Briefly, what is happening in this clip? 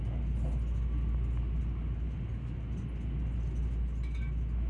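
Inside the cabin of a JR 281 series Haruka limited express train running at speed.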